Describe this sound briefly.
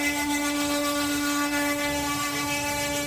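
A truck's horn held down in one long, steady tone over the low rumble of a passing garbage truck.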